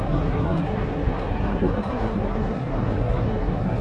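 Busy city street ambience: a steady low rumble of traffic with passers-by talking.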